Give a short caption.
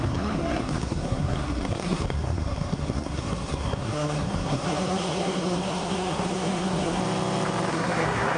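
DJI Phantom 2 quadcopter's motors and propellers droning steadily, heard from the onboard camera, with the pitch shifting now and then as the motor speeds change, and wind buffeting the microphone.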